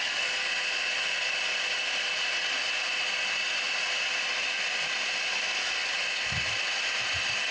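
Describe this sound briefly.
Wood lathe running with a steady hum from its drive while a hand-held chisel cuts into the spinning wooden blank, a continuous hissing scrape of wood being turned into shavings.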